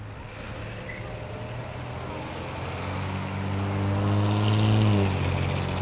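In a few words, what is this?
car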